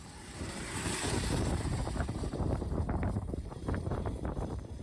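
An upgraded Razor MX electric pit bike climbing a steep dirt hill, heard as a low rumble with scattered knocks and rattles, mixed with wind on the microphone. The rumble grows louder about half a second in.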